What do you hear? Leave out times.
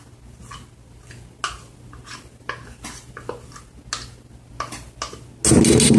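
Plastic spatula scraping glue out of a plastic measuring cup into a metal bowl.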